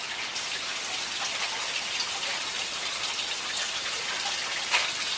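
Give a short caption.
Small garden fountain's water splashing and trickling steadily, with a few sharper splashes standing out.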